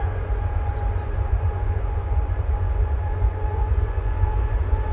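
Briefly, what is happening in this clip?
Boeing 777-200ER's twin turbofan engines at takeoff power during the takeoff roll.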